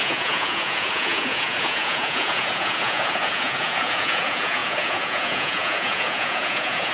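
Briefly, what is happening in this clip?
Waterfall rushing: a loud, steady noise of falling water with no breaks, with a steady high-pitched whine over it.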